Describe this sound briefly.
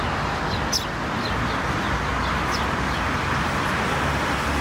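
Outdoor city ambience: small birds chirping in short, high, scattered calls.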